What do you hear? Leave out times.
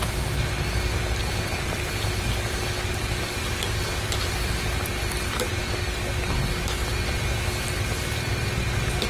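Potato pakoras deep-frying in hot oil in a karahi: a steady sizzle, with a few sharp pops scattered through it.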